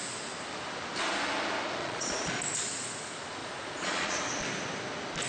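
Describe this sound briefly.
Basketball bouncing on a hardwood gym floor during a dribbling and pull-up jump-shot drill, each bounce echoing around the large gym.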